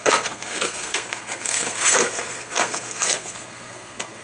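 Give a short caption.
Clear plastic packaging bag crinkling and rustling in hand while a statue's parts are unwrapped.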